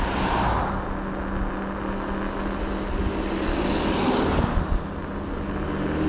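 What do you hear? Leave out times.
A motor vehicle's engine running at a steady pitch.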